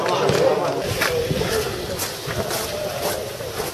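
Indistinct voices of players and spectators at an outdoor football match, with a few scattered knocks.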